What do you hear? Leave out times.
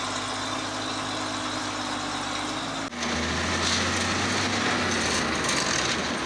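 The M2A1 half-track's White 160AX six-cylinder petrol engine running at a steady low speed, its pitch swaying slightly with the throttle.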